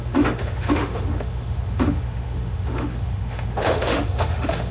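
Plastic toy cookware and utensils knocking and clattering in irregular short knocks as a child handles them on a toy kitchen set, the sharpest knock about half a second in. A steady low hum runs underneath.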